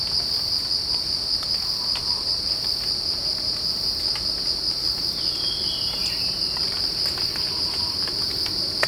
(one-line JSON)
{"title": "Shuishang Ln., Puli Township 桃米里 - Insects called", "date": "2016-09-19 05:44:00", "description": "Rain sound, Insects called\nZoom H2n MS+XY", "latitude": "23.93", "longitude": "120.91", "altitude": "679", "timezone": "Asia/Taipei"}